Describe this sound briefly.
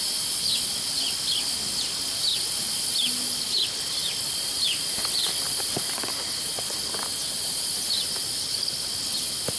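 Steady, shrill chorus of outdoor insects, with many short falling chirps over it throughout. A few faint knocks come from handling the phone.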